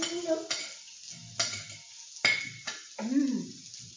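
Food sizzling on the hot top plate of an electric raclette grill, with several sharp clicks of forks tapping and scraping the plate as pieces are turned and taken.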